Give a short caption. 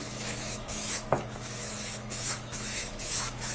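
Household-soap solution being wiped over a painted wall in quick repeated strokes.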